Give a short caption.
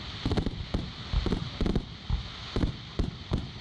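Fireworks display.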